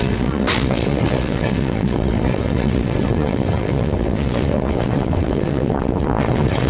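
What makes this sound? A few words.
train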